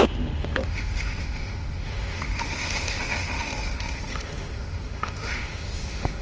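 A puppy gives a short, high falling whimper at the very start. After it comes a faint, steady background with light rustling and ticking, as leafy greens are handled in plastic bowls.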